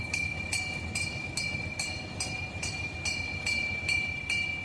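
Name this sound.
locomotive bell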